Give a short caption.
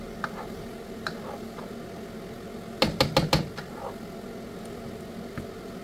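A plastic spatula stirs and tosses eddoes in a steel wok, with four short bursts of rapid knocks and scrapes against the pan and scattered single taps, over a steady background hum.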